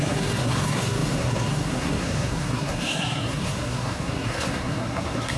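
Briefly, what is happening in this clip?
A steady low mechanical drone under constant outdoor background noise.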